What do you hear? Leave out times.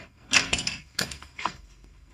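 Irregular metallic knocks and clunks as a VW Polo's front driveshaft is worked loose by hand and pulled out, its joints knocking against the hub and suspension parts.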